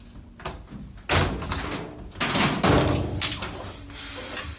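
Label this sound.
washing machine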